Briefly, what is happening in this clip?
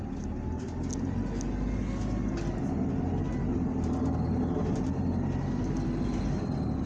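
Interior running sound of a 2019 Isuzu Erga city bus with its four-cylinder diesel engine: a steady engine drone under a whine that rises and falls in pitch.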